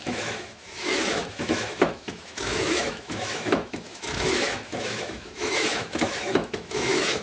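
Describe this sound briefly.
Antique wooden plough plane cutting a groove along the edge of a board.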